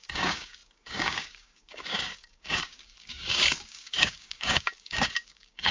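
Dry forest-floor litter of pine needles, cones and dead leaves being scraped and swept aside by hand with a flat object. There are about nine quick scraping strokes at an even pace.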